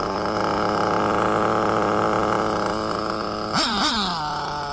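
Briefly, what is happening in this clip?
Nitro engine of a Kyosho GT2 RC car revving hard as the car drives around, its high whine rising and falling in pitch over several passes.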